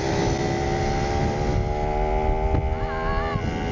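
Small 50 cc motorcycle engine running at a steady high speed, its pitch creeping slowly upward, with heavy wind rumble on the microphone.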